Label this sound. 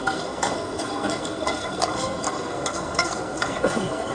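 spatula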